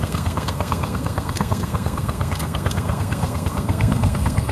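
A small engine running steadily: a fast, even ticking over a low rumble.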